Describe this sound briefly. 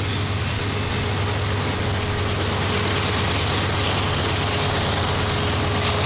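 Double-stack intermodal freight cars rolling past with a steady low rumble, while the Canadian Pacific GE ES44AC diesel locomotive working as rear distributed power runs in notch 8, full throttle.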